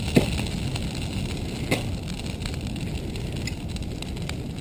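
Christmas tree burning fiercely: a steady rush of flame with sharp pops and crackles, the loudest pops about half a second in and again near two seconds.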